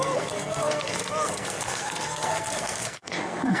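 Spectators' voices calling out over outdoor crowd noise on a golf course, broken by a brief dropout at an edit cut about three seconds in.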